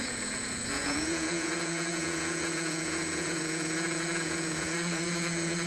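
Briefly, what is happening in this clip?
Homemade quadcopter's four brushless motors and propellers whining steadily, its props not yet balanced, heard up close from its onboard camera.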